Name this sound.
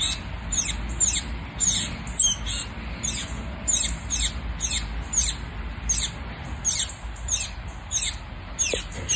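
cardinal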